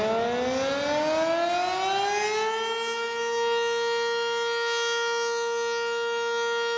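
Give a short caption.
Sentry 10V outdoor warning siren sounding a wail on test.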